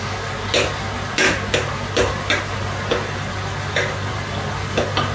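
Kitchen work sounds: about nine light, irregular taps and clicks of utensils against a cutting board or pan, the sharpest about a second in, over a low steady hum.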